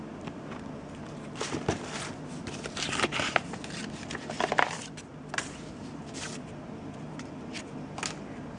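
Paper and cardboard packaging being handled: sheets rustling and crinkling in irregular bursts, busiest in the middle, with a few lighter rustles later, over a steady low hum.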